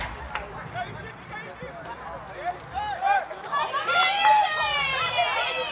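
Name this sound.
shouting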